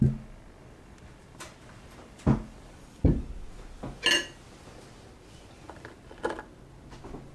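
Tableware being handled: a handful of separate knocks and clinks of ceramic and dishes, the loudest a sharp, bright clink about four seconds in.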